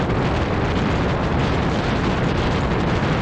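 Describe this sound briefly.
Loud, steady wind noise buffeting a GoPro's microphone, caused by riding an electric scooter at speed.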